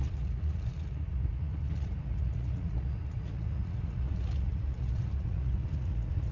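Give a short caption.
Steady low rumble of a vehicle driving along a dirt and gravel road, heard from inside the cab: engine and tyre noise, with a few sharp clicks.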